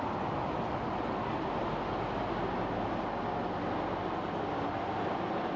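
Steady, unbroken rumble of road traffic, with a faint low hum running through it.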